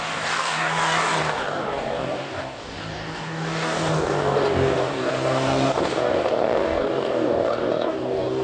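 Mitsubishi Lancer Evo X's turbocharged 2.0-litre four-cylinder engine revving hard under full acceleration, its pitch climbing and dropping back with each gear change as the car passes and pulls away uphill. It fades near the end.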